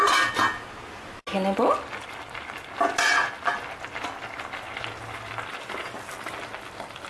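Cooked pulao rice being stirred with a spatula in a nonstick pot, with one sharp clank against the pot about two and a half seconds in and a faint steady hiss from the pot.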